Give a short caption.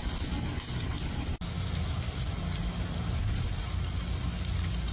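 Meat sizzling on a charcoal grill grate while burning hardwood charcoal and small firewood crackle with scattered sharp pops, over a steady low rumble.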